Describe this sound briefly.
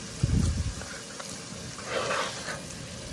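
A hand squishing and folding a wet meatloaf mix of ground beef, pork and veal with bread and egg, quiet and irregular.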